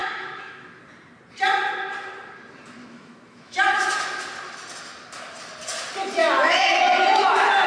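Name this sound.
voice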